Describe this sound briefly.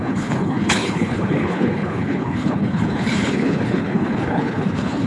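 Double-stack intermodal freight train's container well cars rolling past: a steady rumble of steel wheels on rail, with a few sharp clanks at irregular moments.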